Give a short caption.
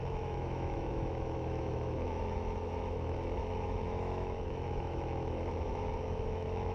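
KTM 1190 Adventure's V-twin engine through an aftermarket Wings exhaust, heard riding along. Its pitch rises and falls again and again as the rider accelerates and backs off through the bends, over steady wind noise.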